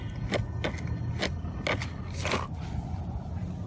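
A few sharp plastic clicks and knocks as a 1/8-scale RC buggy is handled and set down on dirt, over a steady low background rumble.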